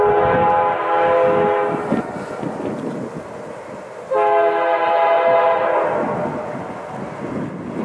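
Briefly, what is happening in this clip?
Canadian National GE C44-9W diesel locomotive's multi-note air horn sounding a series of blasts for the road crossing.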